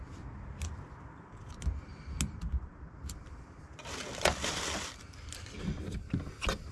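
Small clicks and knocks of metal parts and wiring being handled on a wooden workbench, with a rustle lasting about a second around three and a half seconds in.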